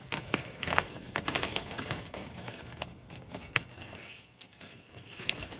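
Cherimoya leaves being snapped off the branches by hand in end-of-season stripping: irregular crisp snaps and leafy rustles, several coming in quick clusters.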